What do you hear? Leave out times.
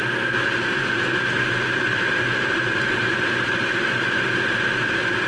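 Steady cockpit noise of a Learjet 35A in high-altitude cruise: rushing airflow over the cockpit and the hum of its two rear-mounted Garrett TFE731 turbofans, with a steady high tone running through it.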